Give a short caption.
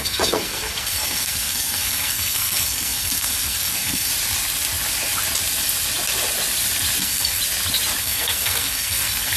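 A metal ladle scrapes a pot and clinks against ceramic bowls as porridge is served out, with ceramic bowls knocked down onto a wooden table. The clinks and knocks come scattered, some of them ringing briefly, over a steady faint hiss.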